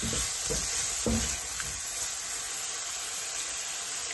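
Prawns in a spice paste sizzling in a non-stick frying pan, with a few soft knocks of a silicone spatula against the pan in the first second and a half as it is stirred.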